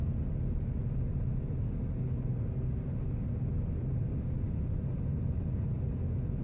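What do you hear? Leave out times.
Steady road noise from a moving vehicle: a low rumble of tyres and engine with a faint, even hum.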